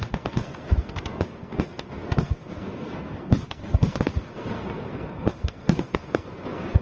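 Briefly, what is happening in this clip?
Large professional fireworks display: rapid, overlapping bangs and crackling from shells launching and bursting.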